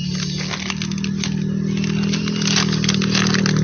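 Light crinkling and scattered small clicks from handling scooter CVT parts, over a steady low mechanical hum that grows a little louder near the end.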